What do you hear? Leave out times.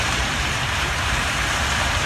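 Steady outdoor noise: an even rushing hiss over a low, fluctuating rumble of wind buffeting the microphone.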